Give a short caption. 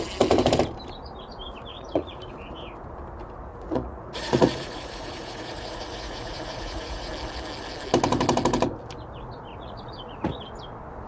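DeWalt brushless cordless impact driver driving the mounting screws of a plastic old-work box, in two runs.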